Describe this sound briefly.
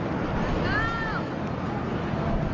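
Open-air soccer match ambience: a steady low rumble and hiss, with distant voices calling out on the field.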